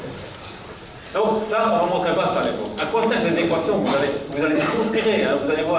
Quartier du Biéreau, Ottignies-Louvain-la-Neuve, Belgique - A course of mechanic
A course of mechanic, in the huge auditoire called Croix du Sud.